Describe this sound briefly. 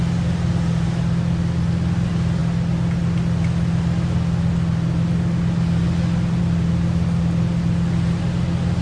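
Jeep engine idling steadily: a low, even hum with no revving.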